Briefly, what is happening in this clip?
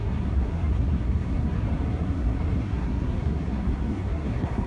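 Steady low rumble of road and engine noise heard from inside a moving vehicle's cabin while driving.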